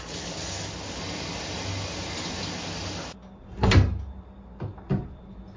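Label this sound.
shower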